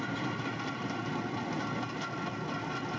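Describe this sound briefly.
Motorized rail cart (draisine) rolling along the track, its small engine running at a steady speed with a continuous even hum of several held tones.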